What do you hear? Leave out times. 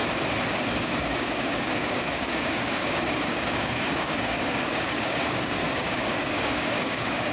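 Small waterfall pouring off a rock ledge into a shallow pool: a steady, unbroken rush of falling water.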